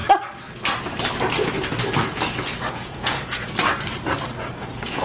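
A pit bull breathing noisily and snuffling in quick short strokes close to the microphone, with a sharp knock just under half a second in.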